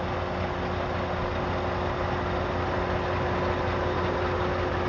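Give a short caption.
Scania R730's 16-litre V8 diesel engine idling steadily.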